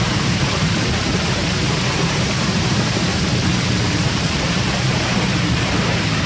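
Heavy wind rush over the bike-mounted camera's microphone at track speed, with a Ducati Panigale's engine held at steady revs beneath it.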